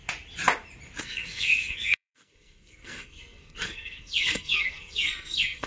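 Small birds chirping, with a run of four quick falling calls in the second half. Several sharp clicks and knocks in the first two seconds, the loudest about half a second in, and the sound drops out briefly just after two seconds.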